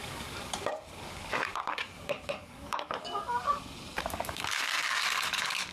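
A plastic bowl knocked and set down on concrete in a series of sharp clicks, then dry cat kibble poured from a bag into the plastic bowl, a dense rattling rush lasting about a second.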